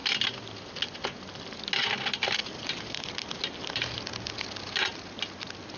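Small brush scrubbing metal tools in a tub of citric acid rust-remover solution, with scattered clicks and clinks of the tools being handled and three louder short scrapes about two, two and a half and five seconds in.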